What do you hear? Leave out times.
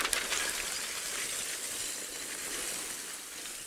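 Royal Oak hardwood lump charcoal being poured out of its paper bag onto a pile, a continuous clatter of many small chunks clinking together.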